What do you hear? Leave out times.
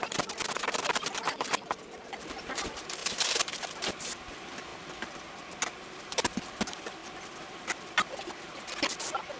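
Kitchen clatter: scattered knocks and clicks of a knife, board, dishes and utensils being handled, over a steady low hum.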